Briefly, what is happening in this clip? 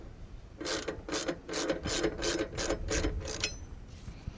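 Hand ratchet wrench clicking in repeated quick bursts as it turns a battery hold-down bolt, with short pauses between the runs of clicks.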